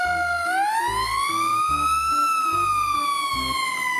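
Fire truck siren wailing: the pitch slides slowly down, rises from just under a second in to a peak, then slowly falls again.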